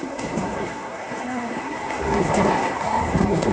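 Automatic rotating griddle machine baking matsugae mochi in hinged cast-iron molds: a steady hiss of dough cooking in the hot molds over a low mechanical rumble, with a faint steady whine coming in about halfway.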